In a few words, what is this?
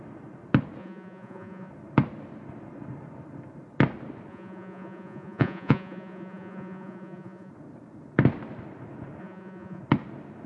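fireworks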